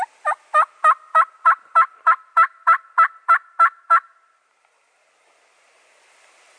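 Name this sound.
turkey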